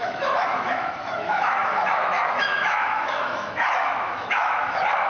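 A dog barking repeatedly in high yips, about one or two barks a second.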